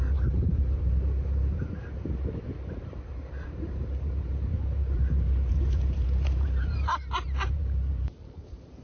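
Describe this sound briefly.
A car's engine rumbling steadily at idle, heard from the driver's seat with the door open.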